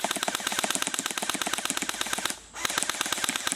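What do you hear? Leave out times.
Airsoft Thompson submachine gun firing a long stream of BBs on full auto, a rapid mechanical clatter.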